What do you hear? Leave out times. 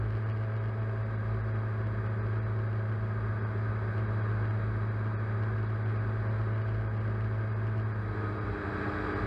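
Electric motors and propellers of a camera drone humming steadily, heard close up from the aircraft's own camera.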